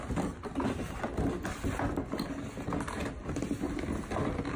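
Cardboard toy box being handled and pried open by hand: irregular taps, scrapes and clicks of the cardboard, with one sharper knock about one and a half seconds in.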